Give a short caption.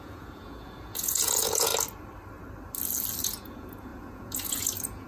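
Water poured from a plastic jug into a Thermomix's steel mixing bowl in four short pours.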